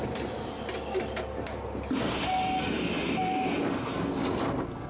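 Interior of a stationary Kintetsu electric train: a steady mechanical hum, with a hiss joining about one and a half seconds in and two short beeps near the middle.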